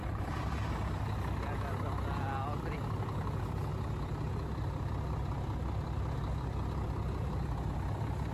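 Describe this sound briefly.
Heavy truck diesel engine idling, a steady low rumble, with people talking in the background.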